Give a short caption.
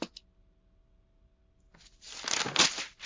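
A few light clicks.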